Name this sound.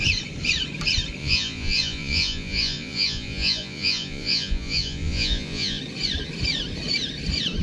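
fishing reel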